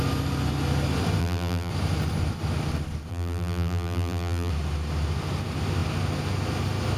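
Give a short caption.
Volvo B7RLE bus's six-cylinder diesel engine and drivetrain, heard from inside the saloon while the bus is under way.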